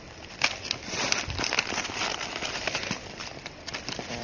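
Dry fallen leaves rustling and crinkling under a hand picking mushrooms from the leaf litter, with a few short, sharp crackles.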